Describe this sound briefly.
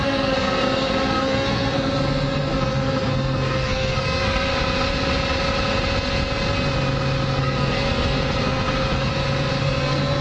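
Six small brushless motors (Tiger MN1806 2300kv) spinning GemFan 5x3 two-blade propellers on a hexacopter in flight: a steady, loud, pitched buzz that wavers slightly with throttle.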